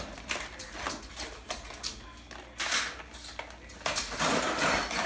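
Cardboard and plastic toy packaging rustling and crinkling as it is handled, with small clicks and taps throughout and louder crinkles about three seconds in and again near the end.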